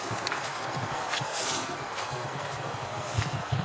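Footsteps on grass and fallen leaves: soft, irregular steps with faint rustling as someone walks slowly along the car.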